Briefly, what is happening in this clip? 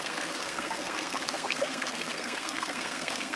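Steady rushing of running water, like a stream, unchanging throughout.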